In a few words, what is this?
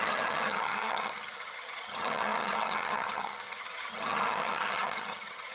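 car exhaust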